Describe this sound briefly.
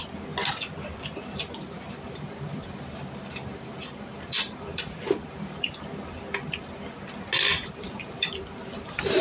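Spoons and forks clinking and scraping against plates as two people eat.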